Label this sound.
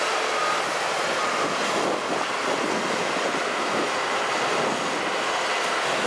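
reversing alarm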